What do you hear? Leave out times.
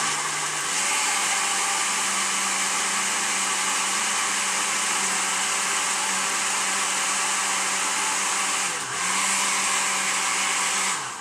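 Electric countertop blender blending green chillies with a little water, its motor running loud and steady.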